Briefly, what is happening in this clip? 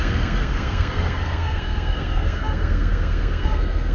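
Steady low rumble of downtown street traffic.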